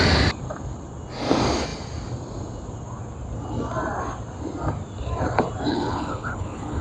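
Soft rustling and brushing of a hand moving over the surface of a large leaf, with a brief louder swish at the very start, over a steady high-pitched insect drone.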